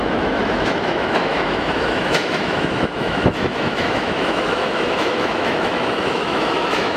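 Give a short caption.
R160A subway train pulling out of the station.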